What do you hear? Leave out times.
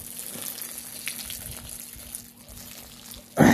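Steady hiss of rain falling during a thunderstorm.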